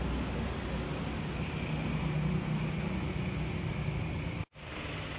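Steady low motor rumble with a faint hiss over it, cut off for an instant about four and a half seconds in.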